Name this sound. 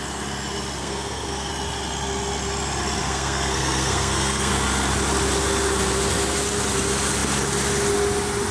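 tractor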